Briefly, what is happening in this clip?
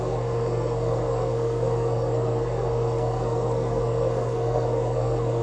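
Electric toothbrush running with a steady buzzing hum.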